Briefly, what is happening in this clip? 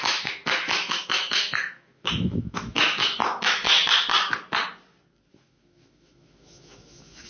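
Rapid rhythmic tapping massage on the shoulders with the palms pressed together in prayer position.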